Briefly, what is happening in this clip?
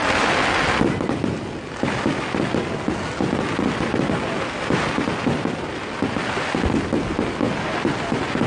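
Aerial fireworks display: a dense, continuous run of sharp bangs and crackles.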